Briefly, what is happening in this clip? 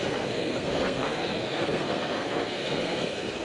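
Wind rushing over a helmet camera's microphone during a downhill ski run, with the steady hiss and scrape of the ride over groomed snow.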